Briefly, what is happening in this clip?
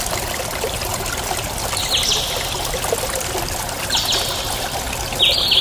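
Steady rush of running or lapping water, with a few short, high, falling chirps now and then.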